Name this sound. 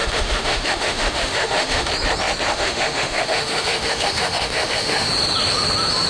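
insects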